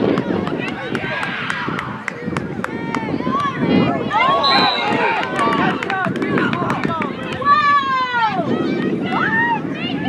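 High-pitched voices shouting and calling out across a lacrosse field during play, in short overlapping cries and one long falling call near the end, with scattered sharp clicks among them.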